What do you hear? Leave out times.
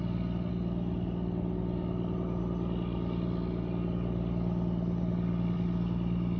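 An engine running steadily at a constant low speed, an even deep drone that holds the same pitch throughout.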